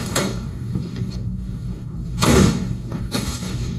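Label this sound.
microwave oven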